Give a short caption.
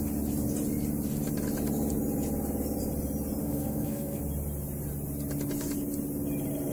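Male koala bellowing.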